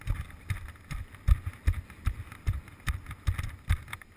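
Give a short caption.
Helmet-mounted action camera on a rider cantering a horse in a sand arena: regular low thuds of the horse's stride jolting the helmet, with wind rushing over the microphone.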